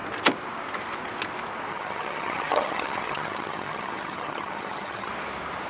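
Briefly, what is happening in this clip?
Car door being unlatched and swung open.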